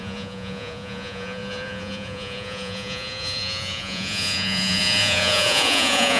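Freewing A-4 Skyhawk model's 80mm electric ducted fan whining in flight. It is faint at first, with a slowly rising tone, then swells into a loud rushing whine as the jet makes a close pass. The whine peaks about a second before the end and begins to fade.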